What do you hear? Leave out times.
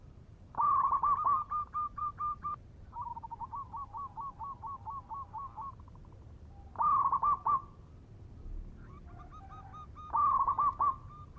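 Zebra dove (perkutut) cooing: about six loud phrases, each opening with a quick burst of notes and trailing into a long run of fast, softer staccato coos. Fainter calls fill the gaps between some phrases.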